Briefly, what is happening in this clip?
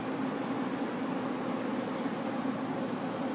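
Diesel train engine running with a steady low drone.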